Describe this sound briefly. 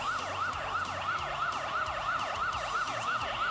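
Police car siren.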